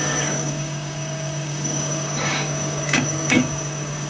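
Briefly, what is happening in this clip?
1988 Star RNC-10 CNC automatic lathe running.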